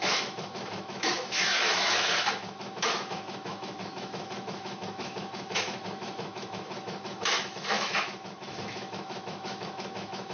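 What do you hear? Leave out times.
CNY E900 computerised embroidery machine running an embroidery design: a steady, fast needle-and-hoop machine sound.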